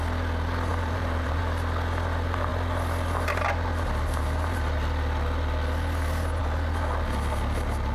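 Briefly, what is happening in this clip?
Benelli TRK 502X motorcycle's parallel-twin engine running at steady revs, a loud, even low drone that holds unchanged throughout.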